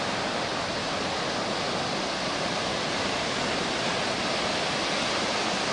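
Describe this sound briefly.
Ocean surf breaking and washing up the sand.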